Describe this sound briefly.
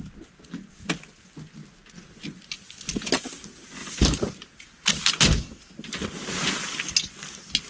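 Scattered knocks, clunks and clicks with patches of fabric rustling.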